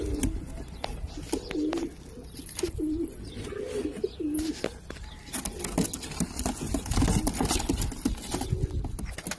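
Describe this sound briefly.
Iraqi Zark domestic pigeons cooing over and over, with louder bursts of rustling and sharp knocks.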